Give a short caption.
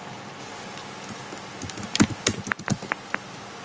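Steady hiss from the recording microphone, with scattered sharp clicks from working a computer mouse.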